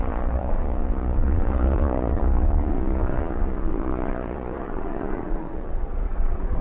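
Uneven low rumble of wind buffeting the microphone, with a faint steady hum underneath.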